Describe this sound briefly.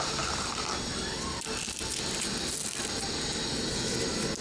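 Broken Marie biscuit pieces being placed by hand onto soft ice cream in a plastic-lined tray: scattered light clicks and rustles, over a steady background hiss.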